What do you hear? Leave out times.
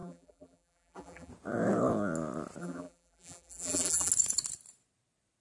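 A dog growling in bouts while play-biting a person's hand.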